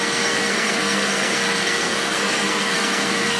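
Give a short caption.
Home-made CNC milling machine's spindle running as an end mill cuts a pocket in steel on a finishing pass: a steady whine over a cutting hiss.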